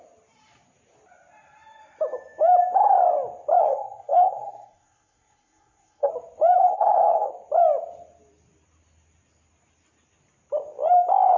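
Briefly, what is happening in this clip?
Spotted dove cooing.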